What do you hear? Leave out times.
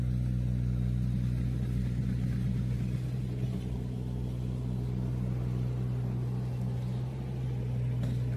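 An engine running at a steady speed, a constant low drone.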